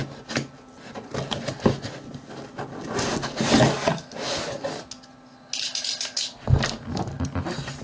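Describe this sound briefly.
Utility knife cutting through packing tape and cardboard on a shipping box, with scraping, tearing and rustling of the cardboard and scattered clicks and knocks as the box is handled and its flaps are opened.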